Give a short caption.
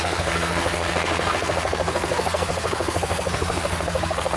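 Bell helicopter's rotor beating steadily at a constant loud level as it hovers low and sets down on its skids.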